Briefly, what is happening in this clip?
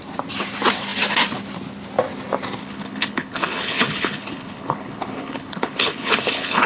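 Glossy pages of a booklet being turned and handled: soft rustles, swishes and light taps of paper, with a faint steady hum underneath.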